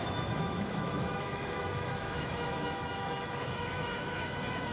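Several horns sounding together and held steadily, layered into a dense chord of tones over a low rumble of idling traffic.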